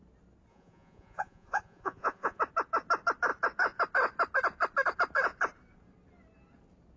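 Caged female chukar partridge calling. Two single clucks come first, then a fast even run of about eighteen 'chuck' notes, roughly five a second, that grows slightly louder and stops abruptly.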